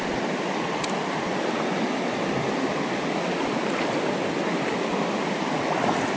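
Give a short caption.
Shallow river water rushing over rocks in a riffle, a steady roar.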